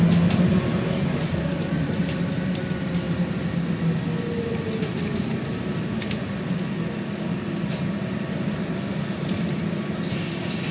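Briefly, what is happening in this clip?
Cabin sound of a Scania Citywide 12 LF city bus with a CNG engine under way.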